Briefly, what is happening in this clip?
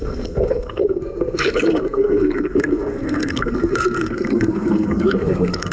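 Sea water sloshing and gurgling close to the microphone, with scattered small clicks and knocks.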